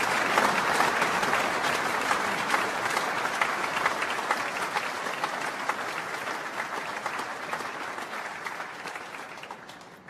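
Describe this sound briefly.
Audience applauding.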